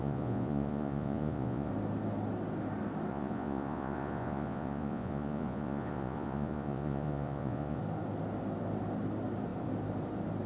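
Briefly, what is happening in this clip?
Steady, low-pitched droning hum made of several level tones, with a faint rushing haze above it: the unexplained 'hum from the sky' being recorded, which the recorder insists is not a plane.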